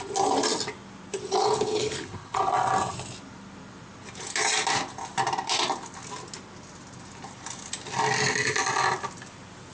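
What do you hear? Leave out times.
Small toy warships and a toy tank being handled on a tabletop: a run of light clacks and knocks as they are set down and bumped together.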